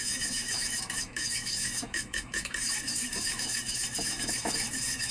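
A utensil stirring and beating raw eggs mixed with calamansi juice in a bowl, scraping and clinking against its sides over a steady hiss.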